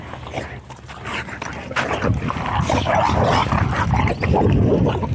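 Several dogs in a rough scuffle, barking, getting busier and louder from about one and a half seconds in.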